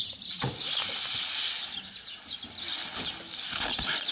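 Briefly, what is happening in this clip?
Heavy sacks of cement thudding down as they are hauled off a pickup truck's bed and stacked: about six dull thuds at irregular intervals. Birds chirp throughout.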